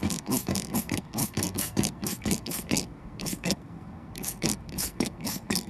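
Hand-held plastic trigger spray bottle being pumped quickly, a fast run of short hissing sprays about three or four a second, with a brief break about halfway through.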